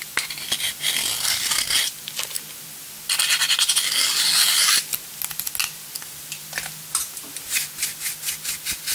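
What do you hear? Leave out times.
Pressed blue eyeshadow being scraped and dug out of its compact pan with a thin tool, scratchy scraping and crumbly crunching as the powder breaks up, in spells that grow sparser into scattered clicks and taps. A faint steady low hum runs underneath.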